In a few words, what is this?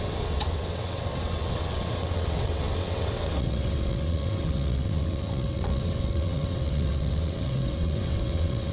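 drone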